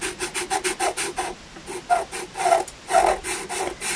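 Pastel pencil scratching on pastel paper in quick, short, repeated strokes, several a second, as short hatching strokes are laid down for a dog's fur. Faint.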